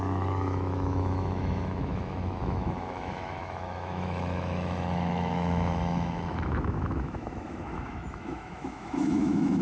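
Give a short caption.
Heavy diesel trucks labouring up a steep grade. A close truck engine runs under load, its pitch climbing a few times as it pulls away and fades.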